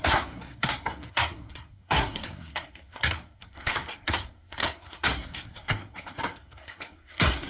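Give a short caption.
Security screen door being hit and pried at with a pry bar during a forced-entry attack.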